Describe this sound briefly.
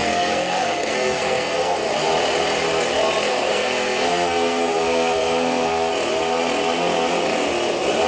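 Bandsaw sawmill running while sawing a large trembesi (rain tree) log.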